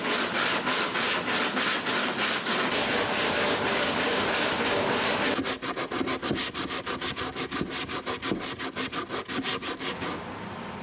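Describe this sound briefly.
Fast, even back-and-forth strokes of hand sanding and card scraping on the wooden rim of an octave mandolin body.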